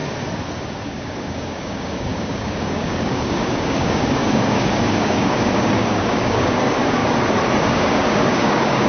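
Steady rushing noise of a standing EU07 electric locomotive with its auxiliary equipment running, growing louder from about two seconds in.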